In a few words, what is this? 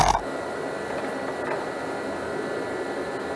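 space heater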